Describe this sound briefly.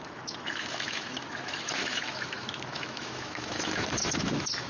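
House sparrows chirping, with short, sharp, irregular chirps throughout.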